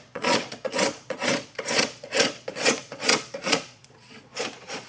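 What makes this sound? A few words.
power saw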